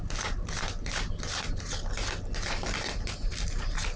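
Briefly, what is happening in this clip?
Tarot cards being shuffled and handled.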